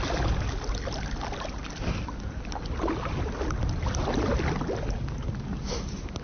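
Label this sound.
kayak paddle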